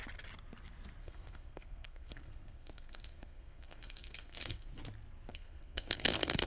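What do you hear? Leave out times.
Close-miked ASMR mouth sounds from pursed lips and tongue: runs of fast, fine clicks.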